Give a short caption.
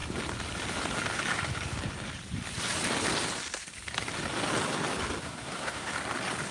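Skis scraping and carving through loose, churned-up snow on a steep run, mixed with wind rushing over the microphone of a camera carried by a skier in motion. The rush swells and falls in waves, dropping off briefly several times.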